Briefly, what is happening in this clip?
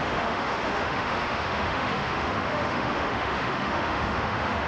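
Steady rush of freeway traffic passing at speed, with several short wavering high-pitched sounds breaking through at intervals.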